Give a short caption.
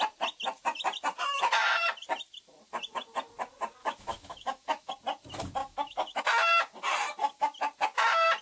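A flock of chickens clucking in quick runs of pulses.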